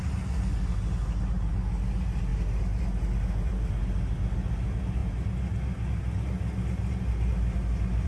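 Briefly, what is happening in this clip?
Steady, loud low rumble of a motor vehicle, with a faint even hiss above it.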